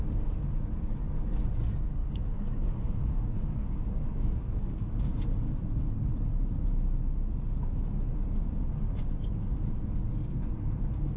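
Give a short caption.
Car driving at steady speed: a continuous low rumble of road and engine noise, with a few faint clicks.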